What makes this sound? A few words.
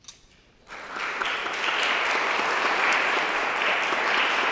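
audience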